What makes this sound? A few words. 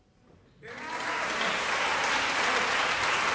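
applause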